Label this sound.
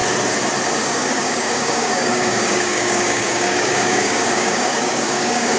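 vacuum cleaner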